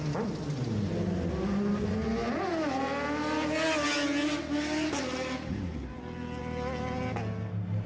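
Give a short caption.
Sport motorcycle engines revving at high revs as bikes ride past, the pitch climbing and dropping repeatedly.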